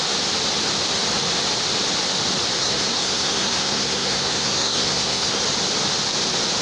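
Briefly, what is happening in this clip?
The Dzhur-Dzhur waterfall pouring from its limestone ledge into the pool below.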